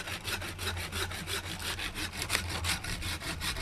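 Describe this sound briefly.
Small orange-handled pruning saw cutting through a sapling's trunk near the ground, in quick, even back-and-forth strokes.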